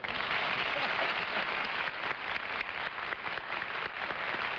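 Studio audience applauding: a dense, even patter of many hands clapping. It breaks out sharply just after the start and thins slightly near the end.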